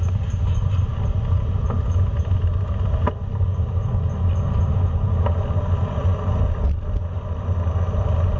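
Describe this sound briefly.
Steady low hum of a small vehicle's motor while it is ridden slowly, with a few light knocks.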